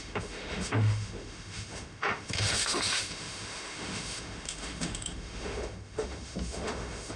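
Loose sheets of paper being shifted on a drawing desk. There is a dull knock about a second in, then the paper slides and rustles for about a second around the three-second mark, with faint taps and pencil scratches otherwise.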